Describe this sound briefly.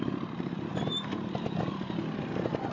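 Trials motorcycle engines running and blipped on the throttle as the bikes are ridden up stone steps.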